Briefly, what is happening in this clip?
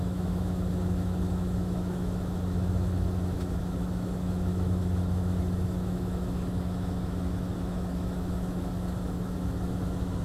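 Airliner cabin noise in flight.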